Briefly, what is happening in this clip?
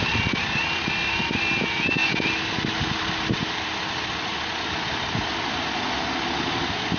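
Level crossing warning alarm warbling in a steady repeating two-tone pattern while a Northern Ireland Railways diesel multiple unit crosses.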